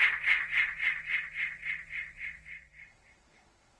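A dub echo tail: one short sound repeating about four times a second through a delay effect, each repeat quieter, fading out and gone about three seconds in as the tune ends.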